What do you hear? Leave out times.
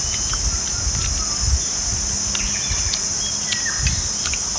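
Forest ambience.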